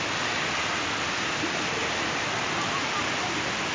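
Heavy rain pouring steadily onto a paved street and road, a dense, even hiss.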